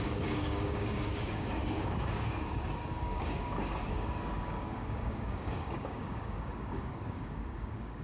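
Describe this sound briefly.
Hiroshima Electric Railway tram running on street track, its wheels rumbling on the rails.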